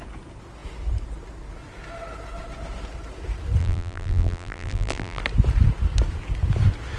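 Footsteps of a person walking on paving slabs, dull thuds about two a second from about halfway through, with a few sharp clicks among them.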